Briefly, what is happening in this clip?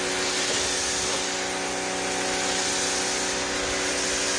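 Pressure washer running while its lance sprays water over a car: a steady motor-and-pump hum under the hiss of the jet.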